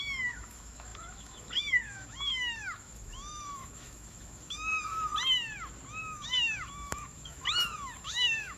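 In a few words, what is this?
kitten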